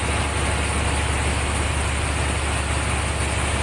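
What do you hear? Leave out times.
Steady, loud engine-room din with a deep, even hum: a ship's diesel generator running.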